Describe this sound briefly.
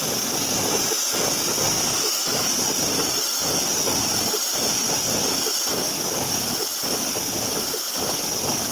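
CNC vertical milling machine cutting a metal block with a large end mill: a loud, steady high hiss.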